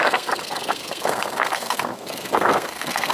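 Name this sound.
hacksaw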